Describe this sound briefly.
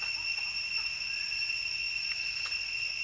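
Forest ambience: a steady high-pitched drone runs throughout, over a low rumble, with a few faint clicks and rustles in dry leaf litter.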